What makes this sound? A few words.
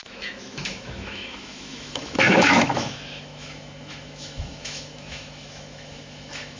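toothbrush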